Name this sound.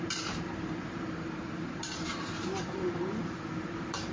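wok stirring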